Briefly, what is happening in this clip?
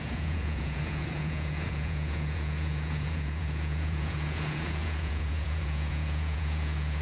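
KAI Taksaka new-generation passenger train rolling through a station, with wheels squealing and rattling on the rails.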